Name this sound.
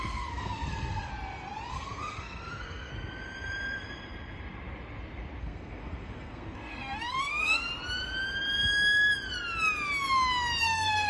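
police siren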